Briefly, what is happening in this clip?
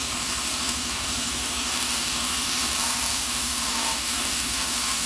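Band sawmill running steadily with its blade spinning free while the log is lined up, not yet cutting.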